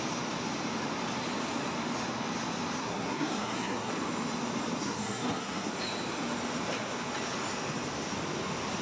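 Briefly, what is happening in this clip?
Steady, loud, unbroken machinery din of a steel hot rolling mill for TMT bar running: drive motors, roller tables and rolling stands, with a faint steady hum underneath.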